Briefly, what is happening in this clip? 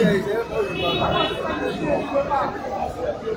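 People talking over one another.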